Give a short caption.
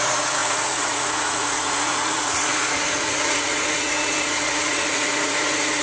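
Electric water pump running steadily, its motor hum mixed with water rushing through the pipework.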